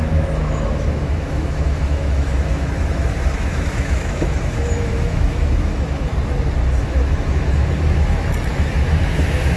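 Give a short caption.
Steady low engine and road rumble of a car driving through city streets.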